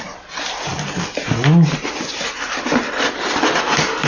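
Cardboard box being worked open by hand, a continuous close scraping and rustling of cardboard flaps, with a sharp click near the end.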